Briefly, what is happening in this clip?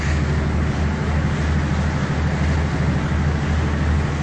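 Passenger ferry's engine running with a steady low hum, mixed with the rush of water along the hull and wind noise.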